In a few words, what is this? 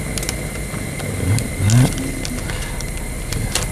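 paper packet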